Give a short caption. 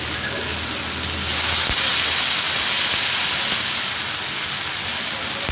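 Pesarattu (green gram dosa) batter sizzling on a hot, oiled thick tawa as a ladle spreads it out.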